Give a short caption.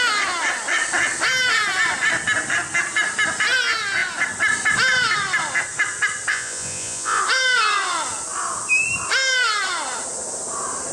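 Hadada ibis calling loudly and over and over, each call dropping in pitch.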